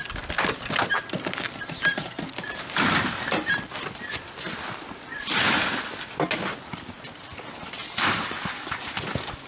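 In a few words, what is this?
shovel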